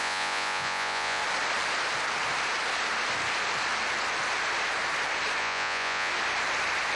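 Congregation applauding steadily, a dense, even clapping.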